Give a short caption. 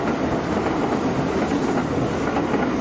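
Tobu 70000 series electric commuter train passing close by at speed.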